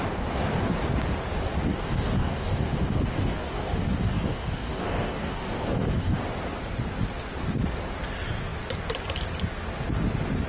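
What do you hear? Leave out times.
Strong gusting wind buffeting the microphone, a rumbling, uneven rush that rises and falls.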